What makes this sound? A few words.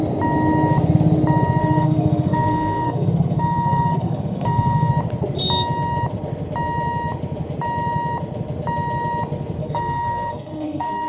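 train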